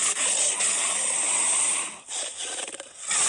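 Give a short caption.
Arabian leopard growling in long, raspy stretches.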